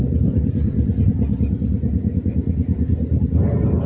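Wind buffeting the microphone: a steady low rumble that flutters rapidly.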